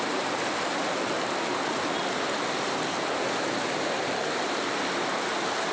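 Fast muddy floodwater rushing and churning over a road, a steady, unbroken rush of water.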